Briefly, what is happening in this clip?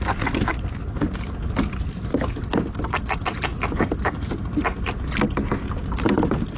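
Irregular taps and knocks on a plastic kayak hull as small fish are handled and unhooked over the fish well.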